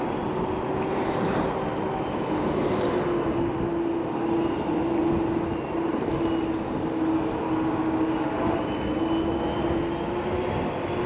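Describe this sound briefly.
Kaabo Wolf King GT electric scooter's dual hub motors whining under way, the pitch dipping and rising as the speed changes, over steady wind and road noise.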